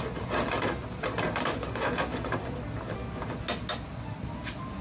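Wooden spatula stirring and scraping thick cream sauce with bacon and mushrooms around a coated frying pan, in quick repeated strokes for the first two and a half seconds. Then the stirring eases, and a few sharp knocks follow: two close together and a third about a second later.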